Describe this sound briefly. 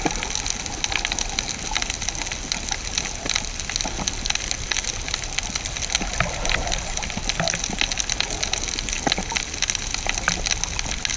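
Underwater ambience.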